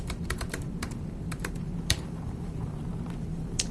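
Typing on a computer keyboard: a quick run of key clicks in the first second, then scattered single keystrokes, as a short file name is typed. A low steady hum lies underneath.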